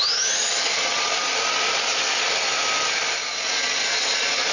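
Miter saw motor starting with a fast-rising whine, then running steadily at full speed as the blade is lowered through a small block of wood held in a jig. The whine sags a little about four seconds in while the blade is in the cut.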